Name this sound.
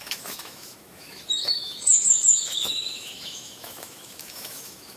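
bird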